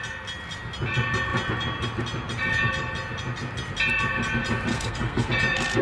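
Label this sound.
steam whistle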